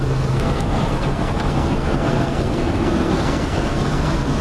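Steady road and engine noise heard from inside a car driving at highway speed on a wet road, with a low steady hum that stops about half a second in.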